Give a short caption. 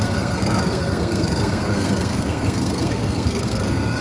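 Steady background din of a busy market, with a faint steady high whine and a few brief faint chirps.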